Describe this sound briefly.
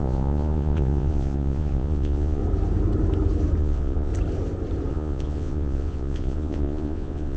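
Steady low rumble of city traffic, with a few faint clicks.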